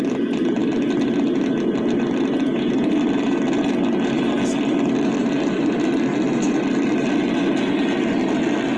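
Norfolk Southern freight train's diesel locomotives running, a steady, loud engine rumble heard through computer speakers from a trackside webcam feed.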